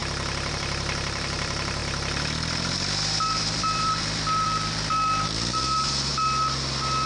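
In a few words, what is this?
tractor engine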